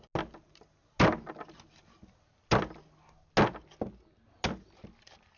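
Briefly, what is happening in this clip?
A heavy cleaver chopping through a large fish onto a wooden chopping block.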